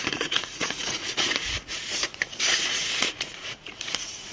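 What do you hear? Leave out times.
Paper pages of a handmade junk journal being turned and handled, rustling and crinkling in a run of small crackles and taps.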